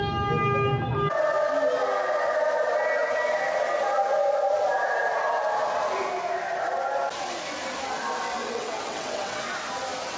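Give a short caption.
Road traffic rumbling with repeated short car and motorbike horn toots.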